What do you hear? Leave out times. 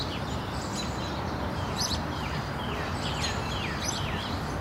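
Birds chirping over and over in short calls that slide down in pitch, over a steady background hiss of ambient noise.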